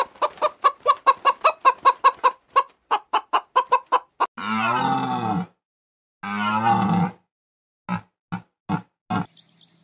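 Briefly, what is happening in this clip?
A run of different animal sounds, one after another and cut short.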